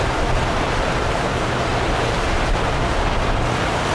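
Azimut 72 motor yacht cruising past: a steady low engine drone under the rushing wash of water from its hull and wake.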